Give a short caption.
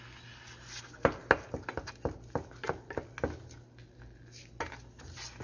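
Wooden spoon stirring a thick flour paste in a stainless steel saucepan, knocking and scraping against the pan in irregular clusters of sharp clicks. A steady low hum runs underneath.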